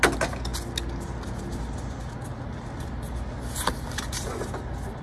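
Pokémon trading cards being handled and sorted in the hands: scattered soft clicks and slides of card against card, over a low steady hum.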